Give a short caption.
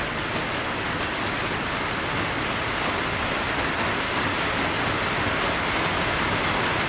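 Steady rainfall: an even hiss with faint ticking of individual drops, with no thunder.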